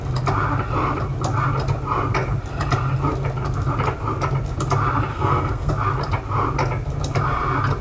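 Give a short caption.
Cricut Maker cutting machine at work: a faint motor hum from the moving carriage with a steady run of small ticks.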